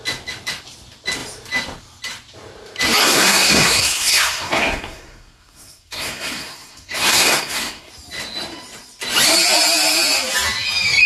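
Losi LMT solid-axle RC monster truck's brushless electric motor whining in three bursts of throttle, the longest near the end, with light clicks before the first burst.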